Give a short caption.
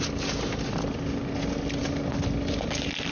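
Paper burger wrapper and paper bag rustling and crinkling as a burger is handled, in short irregular bursts.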